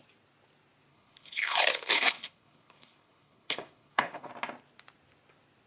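Crinkling, crunching noise in two bursts: a loud one about one and a half seconds in lasting about a second, then a sharp snap about three and a half seconds in followed by a short crackle.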